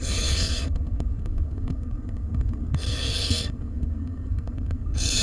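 Barn owl nestlings giving their hissing 'snore' food-begging call: three drawn-out rasping hisses, each under a second, about two and a half seconds apart, over a low steady hum.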